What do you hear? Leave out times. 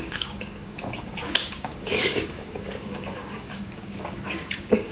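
Close-up eating sounds.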